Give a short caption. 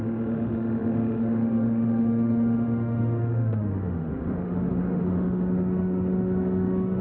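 Lotus Elise engine heard from inside the cabin.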